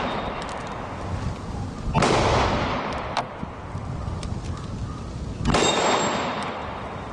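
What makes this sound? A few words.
pistol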